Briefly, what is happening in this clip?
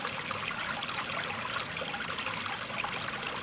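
Steady trickle of running water, an even rushing with fine crackle throughout.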